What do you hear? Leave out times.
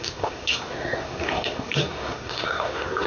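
People eating rice and fish curry with their fingers: close chewing and wet mouth sounds in irregular short bursts, with soft clicks of food being mixed by hand on steel plates.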